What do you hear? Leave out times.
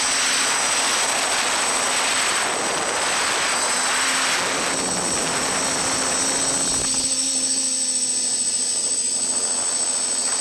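FPV quadcopter's motors and propellers running, heard through its onboard camera, rising and falling in pitch with the throttle.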